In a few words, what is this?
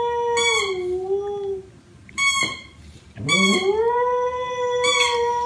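dog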